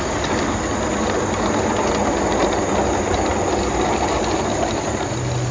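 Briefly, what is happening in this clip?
Large-scale model diesel locomotive pulling freight cars along outdoor track.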